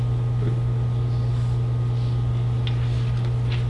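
Steady low electrical hum with a faint hiss, with a couple of faint clicks near the end.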